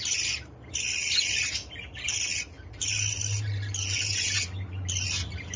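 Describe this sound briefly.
Budgerigar chick begging while being fed by a parent at the nest-box entrance: rapid, high, raspy calls in continuous bursts broken by short pauses.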